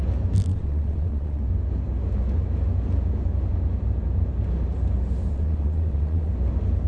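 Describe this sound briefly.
Steady low road and engine rumble heard inside a car cruising at motorway speed.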